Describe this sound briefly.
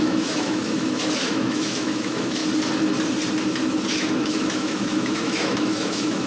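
Steady machine hum in a bakery, with irregular scrapes and light knocks from a metal dough scraper cutting dough on a steel bench and dough being handled.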